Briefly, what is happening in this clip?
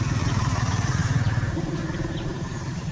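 A motor vehicle engine running steadily in the background: a continuous low rumble.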